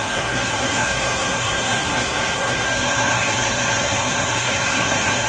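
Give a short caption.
Bucket Head bee vacuum (a shop-vac motor on a bucket) running steadily on very low suction while vacuuming bees from the attic, a constant whir with a thin steady whine.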